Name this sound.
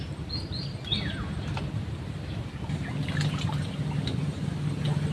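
bird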